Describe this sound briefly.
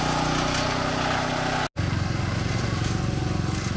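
Motorised sugarcane press running steadily as its rollers crush cane stalks.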